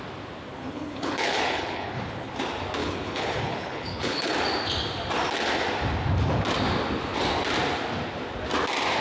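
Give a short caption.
Squash rally.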